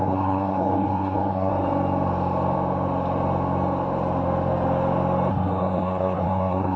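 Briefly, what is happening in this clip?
Zamboni ice resurfacer's engine running steadily close by.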